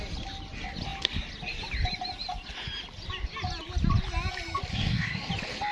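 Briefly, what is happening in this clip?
Birds chirping and calling: many quick, high chirps, with a repeated short lower call. Irregular low rumbling bursts run underneath.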